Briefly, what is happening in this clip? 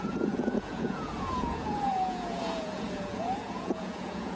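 Ambulance siren in wail mode, heard from inside the cab.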